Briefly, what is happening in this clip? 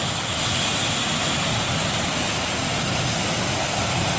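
Ocean surf breaking on a sandy beach.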